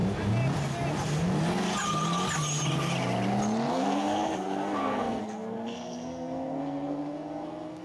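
Two drift cars' engines revving hard at high load, their pitch climbing, dipping briefly about four and a half seconds in, then climbing again, with tyres squealing as the cars slide sideways.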